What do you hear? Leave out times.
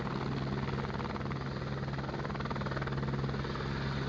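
Helicopter coming in low over a helipad, hovering and settling onto its skids: loud, continuous rotor beat with a fast, even pulse over a steady engine drone.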